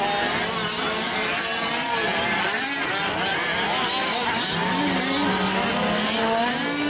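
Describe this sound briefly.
Several 5th-scale gas RC trucks' small two-stroke engines buzzing and revving together, their pitches rising and falling and overlapping as the trucks accelerate and slow through the corners.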